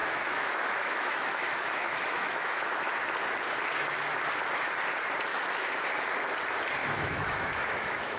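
Audience applauding, steady and dense, beginning to die away near the end.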